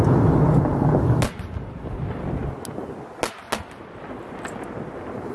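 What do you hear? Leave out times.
Aerial fireworks shells bursting.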